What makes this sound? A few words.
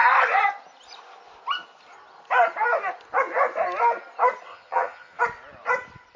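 dog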